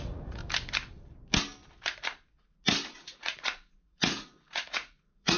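A black toy pistol worked by hand, giving a run of sharp plastic clicks and snaps. A few light clicks come first, then about ten louder snaps at uneven intervals, the last with a short ring.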